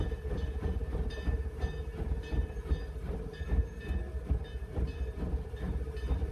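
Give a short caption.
Steam locomotive heard from inside its cab.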